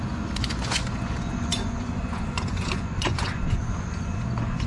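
Fishing gear being handled and packed: scattered plastic and metal clicks and knocks over a steady low rumble.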